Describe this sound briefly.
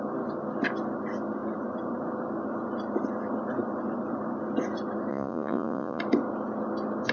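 Scattered light clicks and taps of plastic building-block pieces as a Mega Construx dragon figure is handled and fitted onto its display-stand peg, over a steady low room hum.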